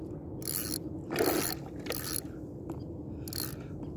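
Spinning reel being cranked steadily as a hooked zander is played, its gears turning with a mechanical churn, with a few short hissing bursts over it, the loudest about one and a half seconds in.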